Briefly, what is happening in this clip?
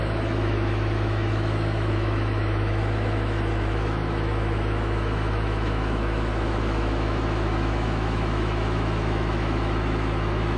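Bobcat T250 compact track loader's diesel engine running steadily under work.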